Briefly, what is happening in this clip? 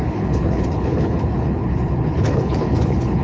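Steady motor-vehicle engine and road noise, a constant low rumble without separate passes or knocks.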